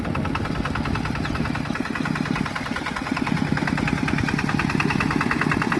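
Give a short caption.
Kubota RT140 Plus single-cylinder diesel engine of a two-wheel walking tractor running steadily under load as it pulls its cage wheels through paddy mud, growing louder as it comes closer.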